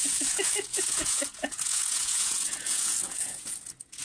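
Clear plastic packaging over a diamond painting kit crinkling under hands as it is smoothed and handled, a steady run of small crackles that drops out briefly near the end.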